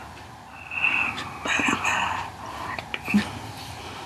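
A woman whispering faintly, a few short breathy sounds with no clear words, about one, two and three seconds in.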